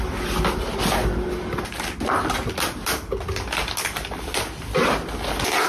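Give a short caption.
Cardboard boxes and paper packaging being handled and opened: irregular crinkling, rustling, taps and scrapes, with a few sharper clicks.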